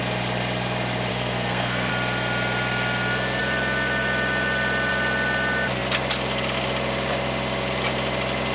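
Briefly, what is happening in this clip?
An engine running steadily at idle.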